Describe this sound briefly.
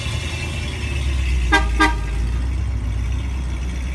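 1962 Ford F-350 work truck's engine running as the truck pulls away and drives off, the revs rising and falling several times.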